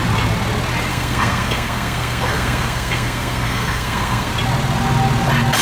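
Steady low machine hum, with a few faint clicks and one sharp clack about five and a half seconds in from the seated chest-press machine's weight stack and handles as a repetition is pressed.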